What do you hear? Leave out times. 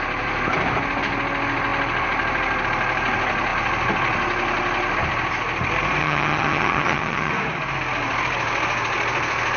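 Side-loader garbage truck working its hydraulic bin-lift arm: the engine runs and revs with a rising and falling whine as wheelie bins are lifted and tipped into the hopper, with a few knocks of the bins and arm.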